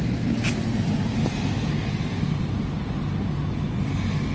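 Steady low outdoor rumble, with a short rustle about two-thirds of a second in.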